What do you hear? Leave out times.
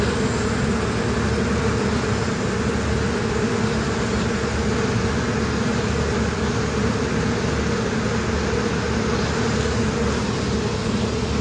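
A honey bee swarm buzzing as many bees fly about while moving in under an old hive cover.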